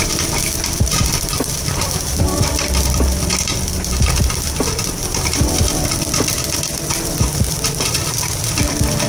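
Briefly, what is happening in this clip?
Popcorn kernels popping in hot oil and butter inside a covered pressure cooker with its whistle removed.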